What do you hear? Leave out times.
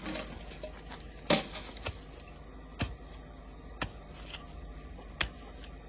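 Wooden board knocking and scraping against soil and concrete in the gap under a slab.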